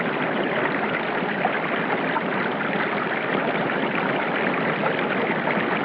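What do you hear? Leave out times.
River water rushing over rapids, a steady even rush with no pauses.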